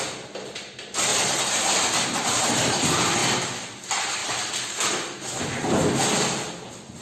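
Plastic food packets rustling and knocking as they are handled and set into the wire basket of a chest freezer, louder from about a second in.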